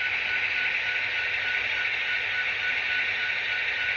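Model freight train rolling along the layout track: a steady whirring hiss with a faint high hum in it.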